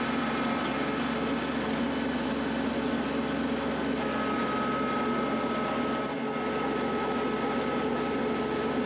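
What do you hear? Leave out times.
Kubota L3301 tractor's three-cylinder diesel engine running steadily at working speed, with a steady high whine over it.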